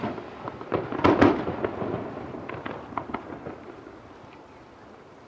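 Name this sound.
fireworks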